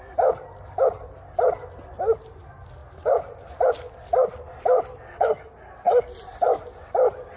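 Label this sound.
dog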